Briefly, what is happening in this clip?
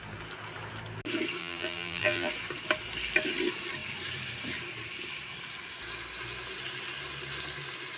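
Cooking by hand with clay pots: sharp clicks and knocks as kohlrabi slices and whole spices drop into a clay pot over a steady watery hiss.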